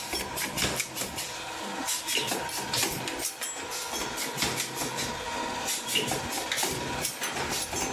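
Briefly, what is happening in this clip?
Automatic wire ring forming and welding machine running: many irregular metallic clicks and knocks over a steady mechanical hum.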